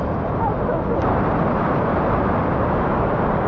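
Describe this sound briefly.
Merced River whitewater rushing over granite slabs, loud and steady.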